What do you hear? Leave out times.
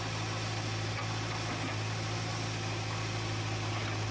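JCB 3DX backhoe loader's diesel engine running steadily as its backhoe digs and loads soil, a constant low drone with higher overtones.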